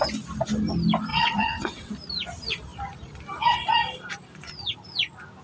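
A flock of backyard chickens clucking and calling, with many short, high calls that fall in pitch and a few lower clucks mixed in.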